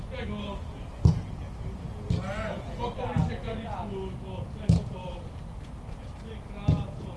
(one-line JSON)
{"title": "Lokomotiva Holešovice Football field. Praha, Česká republika - Training with coach", "date": "2013-07-18 13:07:00", "description": "Training of local football match.", "latitude": "50.11", "longitude": "14.45", "altitude": "192", "timezone": "Europe/Prague"}